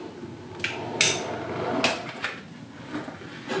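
Manual caulking gun being worked: a few sharp metal clicks about a second apart as the trigger is squeezed and the plunger rod ratchets forward on a tube of silicone caulk.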